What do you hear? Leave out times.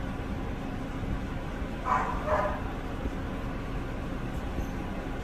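A dog barking in short bursts.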